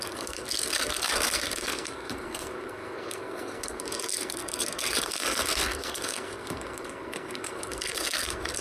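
Foil trading-card pack wrappers being torn open and crinkled by hand, in three bursts a few seconds apart.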